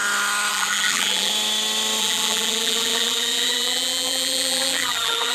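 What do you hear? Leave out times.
Nitro glow engine and rotor head of a Rave ENV 90 RC helicopter spooling up.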